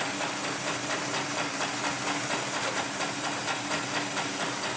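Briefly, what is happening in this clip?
Hightex #733BP automated spiral sewing machine running steadily, its needle punching through a thick stack of stiff sisal buffing-wheel layers in a rapid, even rhythm of strokes.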